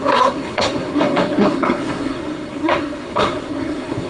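Close-miked chewing of vegetable pancake: an irregular run of short wet mouth smacks and clicks, several in a few seconds, over a faint steady hum.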